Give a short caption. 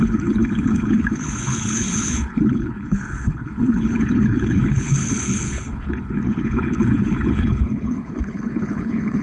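Scuba diver breathing through a regulator underwater.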